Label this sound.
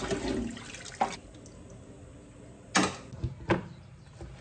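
sink water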